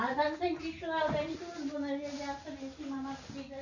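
Speech only: a woman talking, quieter than the surrounding conversation.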